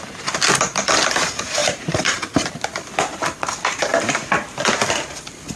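Clear plastic packaging insert of a toy box crinkling and crackling in irregular clicks as a vinyl figure is handled in it.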